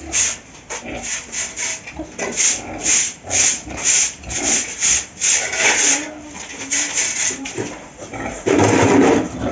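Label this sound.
broom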